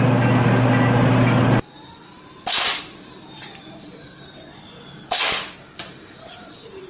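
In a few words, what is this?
cat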